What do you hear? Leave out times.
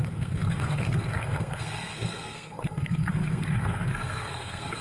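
Scuba diver breathing through a regulator, picked up underwater by a camera in its waterproof housing.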